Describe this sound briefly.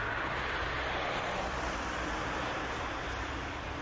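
Intermodal freight train passing close by.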